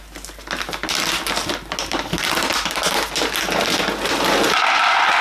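A plastic pet-food bag crinkling and rustling as it is handled and opened, a dense run of small crackles that grows into a steady rustle near the end.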